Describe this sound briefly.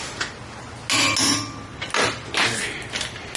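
Click-type torque wrench ratcheting with faint ticks on a front brake caliper bolt as it is brought to 160 foot-pounds.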